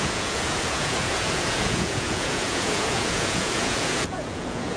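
Steady rushing noise of a large waterfall close by, dense and even across the whole range. It cuts off abruptly about four seconds in, leaving a quieter, duller background.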